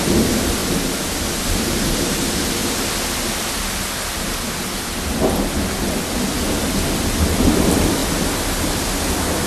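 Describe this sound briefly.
Thunderstorm: steady rain hiss with rolling thunder.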